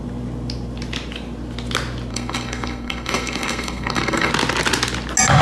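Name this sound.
paper wrapper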